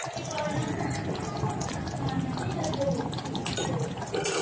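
Mutton curry simmering in an unglazed clay pot, with faint bubbling and small pops. A brief, louder rustling noise comes near the end.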